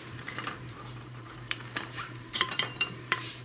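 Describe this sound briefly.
Steel wrench clinking and tapping against the front brake caliper's guide-pin bolts as they are worked loose: a long run of irregular sharp metallic clicks and clinks, with a faint low hum underneath.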